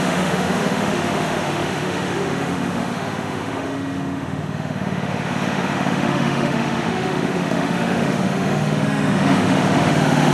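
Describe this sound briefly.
Riding lawn mower's engine running steadily as the mower is driven.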